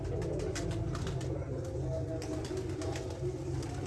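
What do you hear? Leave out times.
Domestic pigeons cooing steadily in a loft.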